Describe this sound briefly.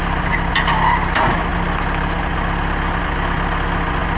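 Bobcat Toolcat 5600's diesel engine idling steadily, with a few sharp clicks.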